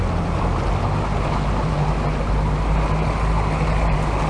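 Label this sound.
boat motor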